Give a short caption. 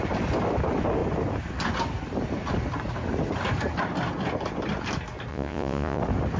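Hitachi 670LC hydraulic excavator working while loading trucks: the diesel engine runs steadily under load.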